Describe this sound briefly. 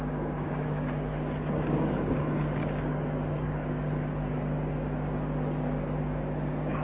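Steady low electrical hum with an even background hiss from the microphone and recording chain while nobody speaks.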